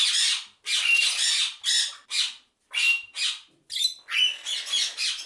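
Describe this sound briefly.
Parrot squawking: harsh calls in quick runs, broken by short pauses.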